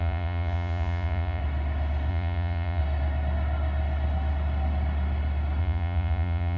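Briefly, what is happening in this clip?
Diesel locomotive rumbling.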